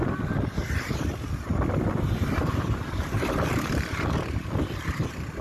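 Wind buffeting the phone's microphone over the rush of a moving vehicle on the road, rising and falling in gusts.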